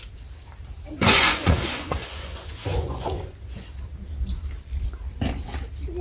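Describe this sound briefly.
Shovel and trowel working wet mortar.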